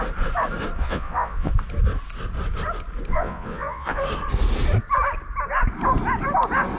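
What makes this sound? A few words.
dogs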